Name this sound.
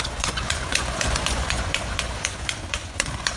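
ticking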